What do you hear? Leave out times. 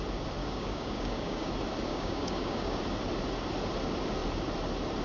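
Steady driving noise inside a car on a wet road: tyres on wet asphalt and a constant low rumble, with no change throughout.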